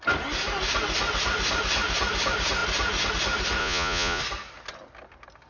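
Mazda 13B twin-rotor rotary engine being cranked over on the starter for a compression test. It starts with a sharp click, the starter catches a moment later, and the engine turns over with an even pulsing of about five beats a second for about four seconds before it stops. The owner suspects the starter solenoid is failing.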